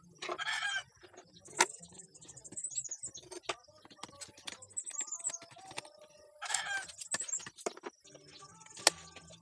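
Sharp clicks and knocks of a screwdriver and metal parts as a ceiling fan's motor housing is taken apart. Chickens cluck in the background twice, about half a second in and again near the end.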